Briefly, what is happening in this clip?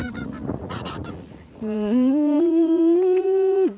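A woman's voice singing wordless phrases unaccompanied, sliding up into notes and holding them.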